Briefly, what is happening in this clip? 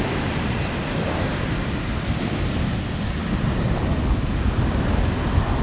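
Ocean surf breaking and washing up the beach, mixed with wind buffeting the action camera's microphone in a steady low rumble.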